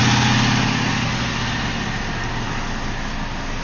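Steady low engine-like hum that fades away over the first two seconds, leaving a faint hiss.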